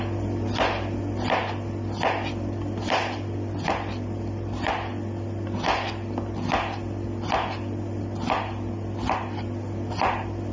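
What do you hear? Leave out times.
Kitchen knife slicing bitter melon (ampalaya) on a cutting board.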